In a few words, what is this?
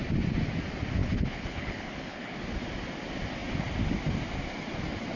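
stream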